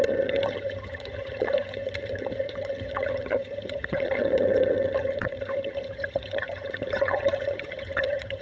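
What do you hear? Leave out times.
Water heard by an underwater camera while snorkeling.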